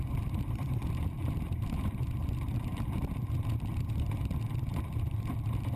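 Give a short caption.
Naturally aspirated small-block Chevy V8 of a sand drag jeep running loud, heard from a camera mounted on the car.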